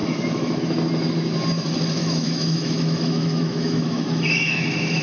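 A loud, steady mechanical drone from the stadium sound system, with a low hum held under it from about half a second in.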